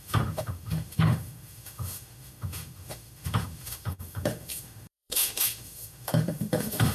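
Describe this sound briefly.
Crumpled paper towel dabbed and pressed onto wet watercolour paper to lift pigment: irregular soft taps and crinkling rustles.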